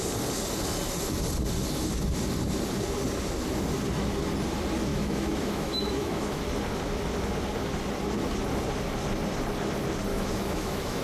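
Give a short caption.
Inside a moving city bus: steady engine hum and road noise, with a few sharp thumps from the cabin and body.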